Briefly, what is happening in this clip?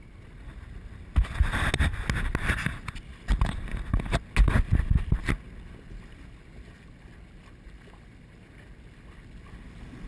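Laser sailing dinghy under way through choppy water: a low, steady wash of water against the hull.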